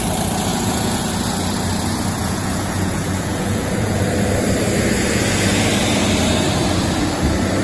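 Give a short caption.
A Northern Class 156 diesel multiple unit running along the platform, engine and wheels on the rails with shifting whining tones.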